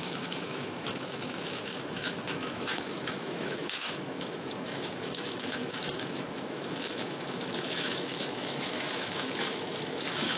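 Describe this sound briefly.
Clear plastic bags crinkling and rustling in bursts as small potted orchids are handled in and out of them.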